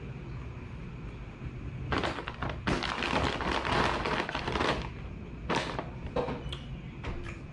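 A plastic snack-chip bag crinkling as it is handled and folded, a dense crackle lasting about three seconds, starting about two seconds in. A few shorter crackles and light knocks follow.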